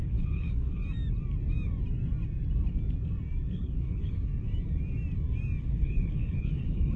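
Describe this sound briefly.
A flock of birds calling, many short calls overlapping one another without pause, over a steady low rumble.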